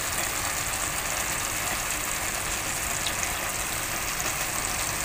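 Chicken curry in coconut-milk sauce simmering in a pan, a faint steady sizzle and bubbling.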